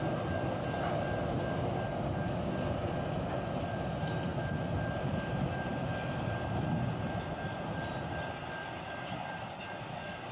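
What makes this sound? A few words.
freight train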